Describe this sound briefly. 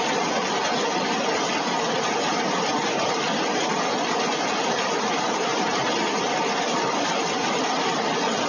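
Heavy rain falling on a zinc roof: a dense, steady patter.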